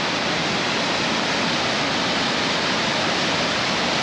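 Muddy floodwater from a stream in flash flood pouring over a terrace edge like a waterfall: a steady, even rush of water.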